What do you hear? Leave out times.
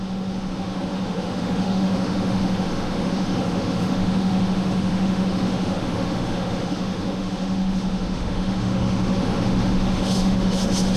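Stationary Comeng electric multiple unit idling at a platform, its onboard equipment giving a steady low hum.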